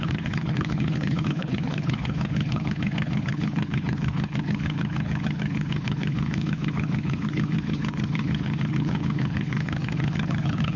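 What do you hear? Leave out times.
1983 Yardman MTD garden tractor engine running steadily through upright chrome exhaust stacks as the tractor drives along, its firing pulses plainly heard.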